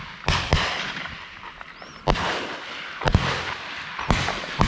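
Shotgun shots from other hunters at a distance: about six sharp reports, some in quick pairs, each with a short echoing tail.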